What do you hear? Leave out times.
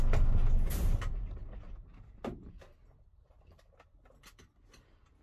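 Mercedes-Benz 917 AF fire truck's diesel engine running.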